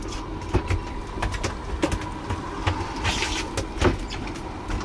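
Spinning rods and reels being handled on a boat: scattered clicks and knocks over a steady low hum, with a brief hiss a little past three seconds in.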